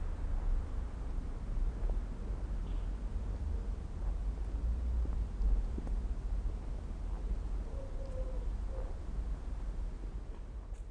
Atmosphere of a garden, Saint-Girons, France - Garden of an old house, St GIRONS, FRANCE.
Quiet atmosphere in the garden of an old house, in 6 avenue Galliéni, St Girons, France. Birds, and cars far away.